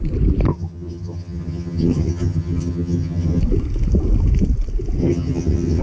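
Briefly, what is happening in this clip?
Underwater water noise heard through a GoPro's waterproof housing: a muffled, steady low rumble and sloshing from a snorkeler swimming, with a few sharp knocks.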